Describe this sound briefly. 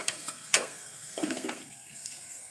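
Small blade scraping the coating of an LED TV backlight strip, rapid irregular scratching and clicking, done so a replacement LED can be connected.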